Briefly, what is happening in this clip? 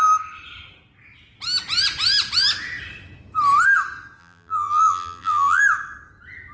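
Black-throated laughingthrush singing.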